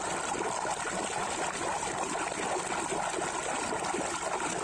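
Water sloshing and splashing steadily as a hand swishes a toy around under the surface in a tub of water.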